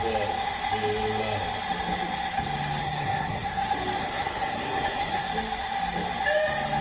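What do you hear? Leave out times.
BR Standard Class 4 steam locomotive 75069 standing with a steady hiss of steam and a thin whistling tone.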